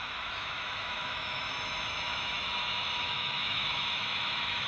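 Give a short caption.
Bombardier Learjet 60 taxiing, its two Pratt & Whitney Canada PW305A turbofans at low power: a steady jet whine with several high tones over a rushing hiss, slowly growing louder as the jet comes closer.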